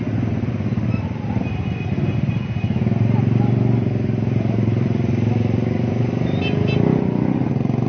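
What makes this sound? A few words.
motorcycle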